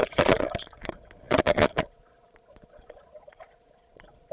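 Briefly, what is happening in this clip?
Lake water splashing and sloshing around a waterproof camera as it dips under and moves through the water, heard muffled.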